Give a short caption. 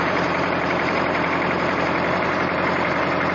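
Old tractor engine running steadily.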